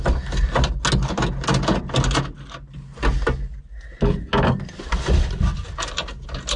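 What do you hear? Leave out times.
Screwdriver and hands working at a metal car radio and its mounting under the dashboard while the radio is taken out: irregular clicks, taps, scrapes and clunks of metal on metal, with low rumbling handling noise throughout.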